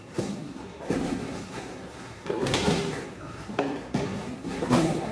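Boxing gloves landing during sparring: a run of sharp, irregular thuds, about seven of them, the loudest near the end.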